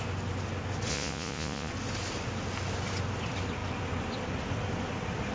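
Hundreds of honeybees buzzing together among the blossoms of a flowering crabapple tree: a steady massed hum, with a short stretch of high hiss from about one to three seconds in.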